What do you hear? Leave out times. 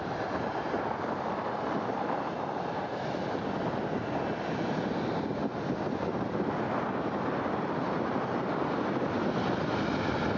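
Airbus A330 airliner's jet engines running at high thrust as it departs.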